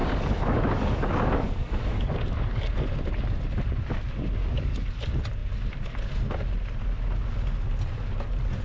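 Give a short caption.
Mountain bike riding fast over a dry dirt and gravel trail: wind buffets the bike-mounted camera's microphone in a steady low rumble, while the tyres crunch and the bike rattles with many small clicks.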